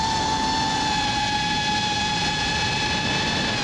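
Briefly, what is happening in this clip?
FPV racing-drone motors whining at a steady high pitch over wind rush.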